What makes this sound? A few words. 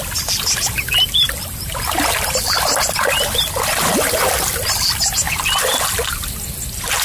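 water splashing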